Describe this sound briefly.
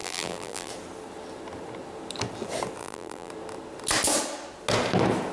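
Pneumatic brad nailer firing as oak trim is nailed to a plywood shelf edge.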